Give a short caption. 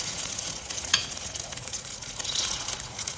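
Masala omelette frying in hot oil in a ladle (karandi omelette), sizzling steadily.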